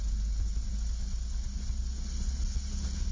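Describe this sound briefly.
Racing kart engines running as the pack accelerates, heard from an onboard camera, with heavy wind rumble on the microphone and a steady high hiss.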